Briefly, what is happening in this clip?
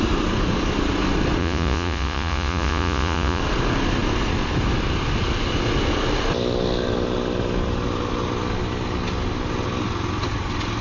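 Motoland XR 250 enduro motorcycle, a single-cylinder four-stroke, pulling away and accelerating.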